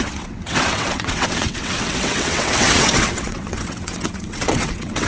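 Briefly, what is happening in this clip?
Plastic packaging crinkling and rustling as it is handled and pulled open.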